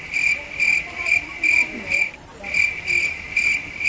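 An insect trilling loudly at one high pitch, pulsing about twice a second, with a short break about two seconds in.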